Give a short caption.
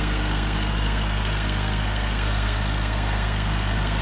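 Tractor diesel engine running steadily at an even speed, a deep, constant hum without changes.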